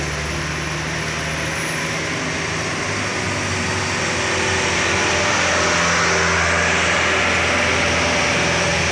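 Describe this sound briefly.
Diesel coach bus engines running as buses come round a bend and pass close by, with a low engine hum under tyre and air rush.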